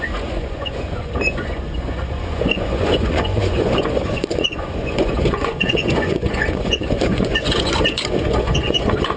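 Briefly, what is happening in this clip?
2008 Jeep Wrangler Unlimited's 3.8-litre V6 running low and steady while crawling, heard close to the front tyre, over the crunch of tyres rolling on rock and gravel and the clanking and rattling of the underbody.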